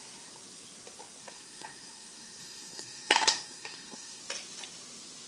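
Plastic spoon clicking and scraping against a plastic tub while salt is scooped out: a few light clicks and one louder clatter about three seconds in.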